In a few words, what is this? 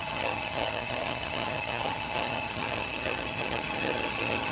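lathe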